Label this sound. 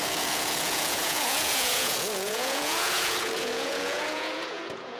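race car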